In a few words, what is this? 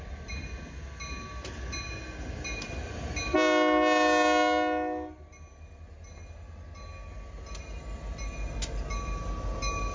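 locomotive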